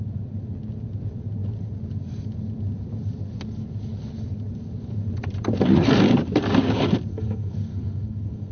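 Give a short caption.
Steady low rumble of a vehicle driving along a snow-covered road.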